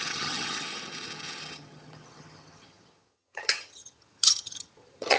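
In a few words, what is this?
welding arc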